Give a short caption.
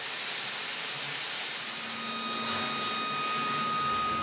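Water jets spraying hard onto a truck cab body, giving a dense hiss.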